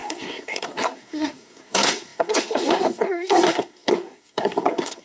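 A child's voice with no clear words, joined from about two seconds in by a run of sharp clacks and knocks, roughly every half second, from plastic model horses being handled on the floor.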